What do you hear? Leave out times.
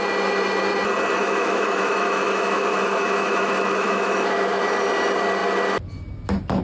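Table saw with a circular blade cutting through a paper-covered acrylic sheet: a steady motor and blade whine under a rasping cutting noise that rises and falls as the sheet is fed through.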